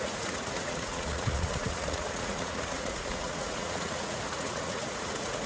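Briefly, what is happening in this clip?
Creek running high with snowmelt, a steady rush of water.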